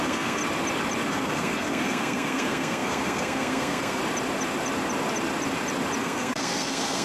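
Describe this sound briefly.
Union Pacific double-stack intermodal freight train rolling across a high steel trestle bridge: a steady, low rolling noise from the container cars.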